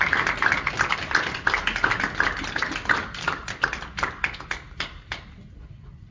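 Audience clapping: a dense patter of hand claps that thins to a few last ones and stops a little over five seconds in.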